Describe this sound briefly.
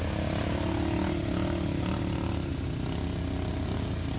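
ATV engine running steadily at riding speed.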